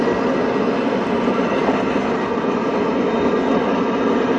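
Model train passenger cars rolling along the layout track, their wheels making a steady, even rumble on the rails.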